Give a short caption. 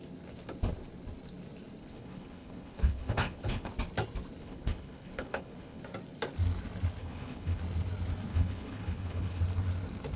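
Chicken wings sizzling faintly in a thick ketchup, honey and margarine sauce in a frying pan.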